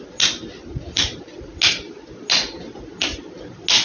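Open-handed slaps to a person's own face: six sharp smacks, evenly spaced about two-thirds of a second apart.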